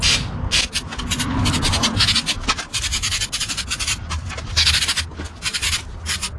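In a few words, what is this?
spray can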